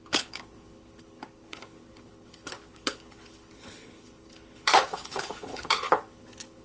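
Screwdriver and stranded wire clicking and scraping against the terminal screws of a fire alarm's metal mounting bracket as the wire is worked back under a screw. The clicks come in scattered single strikes, with a denser run of clicks and scrapes a little after halfway. A faint steady hum sits underneath.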